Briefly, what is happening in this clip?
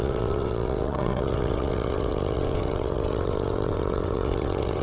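Minibike's Duromax 208cc single-cylinder engine at full throttle on a top-speed run, running a Mikuni VM22 carburetor with a 120 main jet and about 8 degrees of advanced timing. Its pitch climbs as the bike gathers speed.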